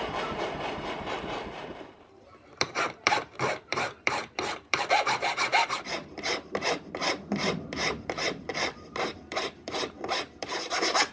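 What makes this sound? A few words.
hand file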